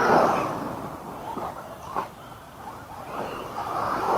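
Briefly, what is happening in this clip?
Electric RC cars driving on a dirt track.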